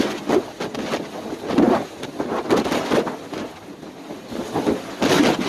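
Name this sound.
wind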